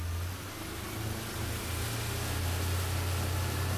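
Outboard motor driving a small fishing boat: a low, steady engine drone that grows louder as the boat picks up speed.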